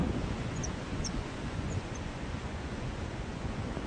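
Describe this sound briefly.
Wind rushing over the microphone of a paraglider pilot's camera in flight: a steady, low rumble of airflow, with a few faint, short high chirps over it.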